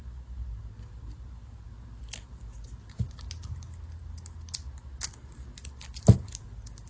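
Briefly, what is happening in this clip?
Small items handled on a tabletop: scattered light clicks and rustles.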